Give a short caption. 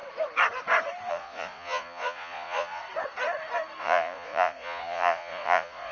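Hunting dogs barking and yelping in rapid, repeated, overlapping calls, as a pack baying while hunters close in on a wild boar.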